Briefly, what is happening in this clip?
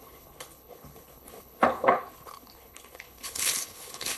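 Paper sandwich wrapper crinkling and tearing in short, irregular bursts as it is unwrapped by hand.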